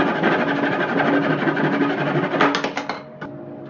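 Hand saw rasping through pine in quick strokes, then a few sharp knocks about two and a half seconds in, after which the sound drops away to a much quieter level.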